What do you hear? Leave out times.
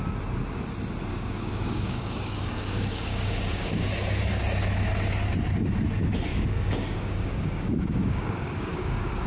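Diesel engines of two coupled Siemens Desiro diesel multiple units running as the train pulls out. The engine note swells and eases several times.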